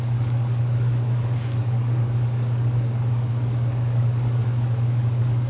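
A steady low hum over a faint hiss, with a faint soft tap of paper once or twice.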